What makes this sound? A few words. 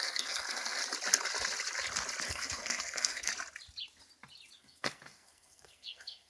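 pouring water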